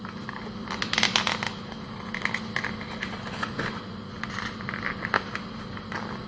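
Paper crinkling and rustling as hands open out and shape a folded origami paper boat, with a short burst of crinkling about a second in and scattered small crackles of the creased paper after it, over a faint steady hum.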